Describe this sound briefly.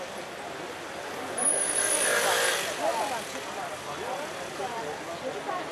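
Street traffic at a busy crossing with people chattering around.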